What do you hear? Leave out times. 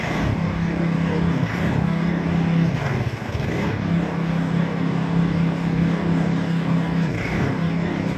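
Small engine driving the hydraulic pump that raises a lowbed trailer's loading ramps, running steadily under load.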